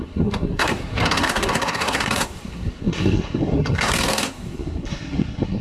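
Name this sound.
impact wrench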